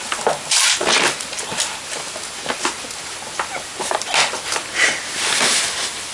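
Large dog food bag crinkling and rustling in irregular bursts as a Maltese dog roots around inside it with its head, the loudest crackles about a second in and again past the middle.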